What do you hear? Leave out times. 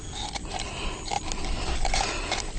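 Fishing pliers clicking and scraping against the hook and lure in a snakehead's mouth as the hook is worked free.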